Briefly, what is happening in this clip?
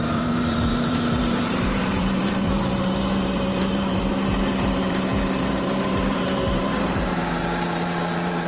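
Tractor engine running under load, driving a rear-mounted forestry mulcher's toothed rotor through soil and roots: a steady mechanical drone whose engine note shifts in pitch a few times.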